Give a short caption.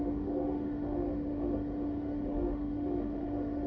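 Steady computer fan hum holding one constant tone over a faint even hiss, as the machine renders.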